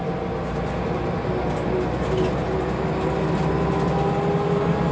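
Scania diesel single-deck bus running, heard from inside the saloon: a steady engine drone with a gearbox whine that rises a little in pitch and grows slightly louder over the second half, as when the bus picks up speed.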